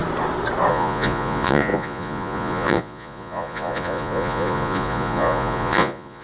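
A large kitchen knife chopping a crispy fried chicken on a plastic cutting board: four sharp knocks of the blade striking the board, the loudest near the end, with softer cutting sounds between.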